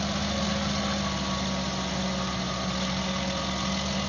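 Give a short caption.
Rayco RG74T-R tracked stump grinder's diesel engine running steadily under load while its cutter wheel grinds into a tree stump.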